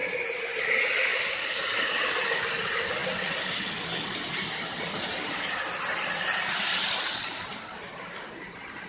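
Electric model trains running on the layout's track: a steady clatter of wheels on rails with a motor hum, getting quieter about seven and a half seconds in.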